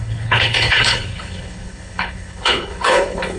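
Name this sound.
bolts and tools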